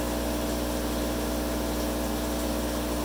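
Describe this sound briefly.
Steady machine hum: a low drone with a few steady higher tones over a faint hiss, unchanging throughout.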